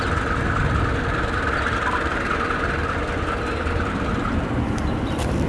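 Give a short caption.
South African Class 35 diesel-electric locomotives (GE U15C) running.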